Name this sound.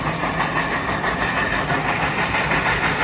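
steam train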